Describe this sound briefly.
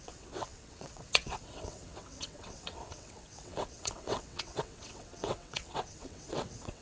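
Close-up chewing of a mouthful of rice and curry.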